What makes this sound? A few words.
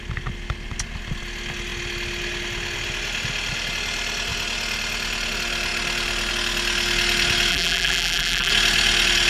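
skid steer engine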